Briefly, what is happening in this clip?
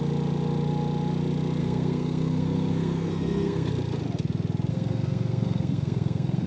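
An engine running steadily at a constant speed.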